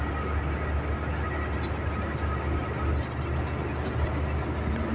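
Truck engine running and tyre noise heard from inside the cab as the truck drives along, a steady low rumble with a faint steady whine above it.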